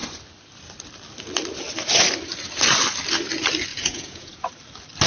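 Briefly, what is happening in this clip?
Dry leaves, twigs and brush rustling and crackling as hands work in the undergrowth to set a ground trap, with a few sharp snaps or knocks.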